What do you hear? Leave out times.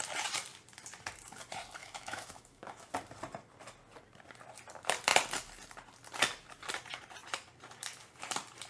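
Thick trading cards being slid off a stack and shuffled through by hand: an irregular run of papery scrapes, rustles and small clicks as card stock rubs against card stock.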